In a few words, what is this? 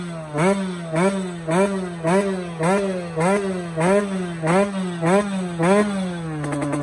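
dirt bike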